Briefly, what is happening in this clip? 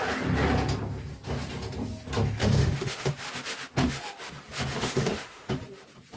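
Scrubbing and wiping of bathroom surfaces by hand during cleaning.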